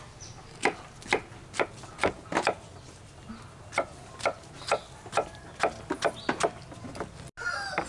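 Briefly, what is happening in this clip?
Large kitchen knife chopping pineapple on a wooden chopping board.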